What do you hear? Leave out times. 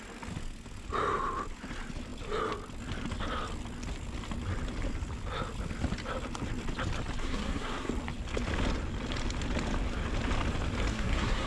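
Scott Ransom full-suspension mountain bike running fast down a rough, rocky trail, heard from a chin-mounted camera: a rushing rumble with scattered rattles and clicks that grows louder as speed builds.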